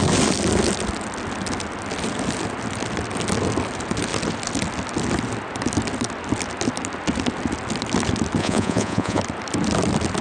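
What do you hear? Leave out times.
Wet snow falling and pattering.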